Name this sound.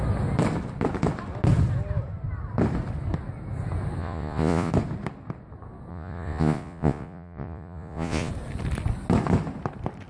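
fireworks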